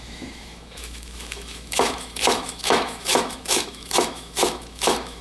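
Chef's knife rough-chopping a bunch of fresh cilantro on a cutting board: a steady run of knocks, about two a second, starting about two seconds in.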